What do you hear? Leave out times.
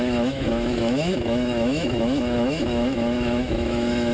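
Yamaha YZ85 two-stroke single-cylinder dirt bike engine under way at speed, its pitch climbing again and again as it revs up through the gears, holding steady between climbs. A rough rumble of wind and trail noise runs underneath.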